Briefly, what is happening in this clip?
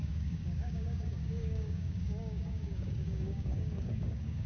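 Production sedan race cars' engines rumbling low and steady in a slow parade, with indistinct voices over the top.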